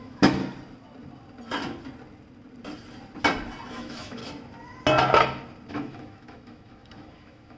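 Sharp clinks and clatters of steel cookware, four in all over a few seconds with the last a quick flurry, each with a brief metallic ring. They come as soft chhena balls are put one by one into thin sugar syrup in a steel saucepan to cook as rasgullas.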